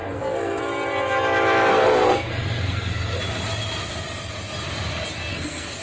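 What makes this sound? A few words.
freight train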